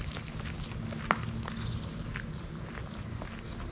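Footsteps on a woodland path of dry leaves and gravel, a walker's irregular steps growing slightly fainter as he moves away.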